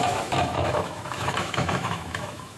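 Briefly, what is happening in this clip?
Small handling noises as an LED driver circuit board and its wires are moved about in a plastic ceiling-light housing.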